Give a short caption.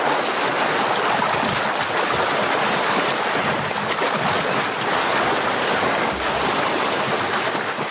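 Loud, continuous splashing of animals moving through shallow floodwater.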